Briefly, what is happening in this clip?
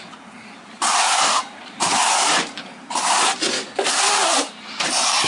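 Steel trowel swiped over stucco base coat on fibreglass mesh, embedding the mesh.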